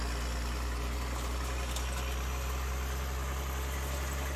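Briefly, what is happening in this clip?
Military truck's engine running while driving, heard from inside the open cab.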